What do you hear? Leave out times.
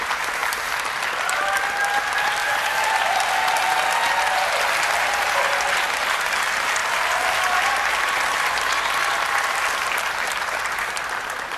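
Arena audience applauding steadily, with voices calling and cheering over the clapping.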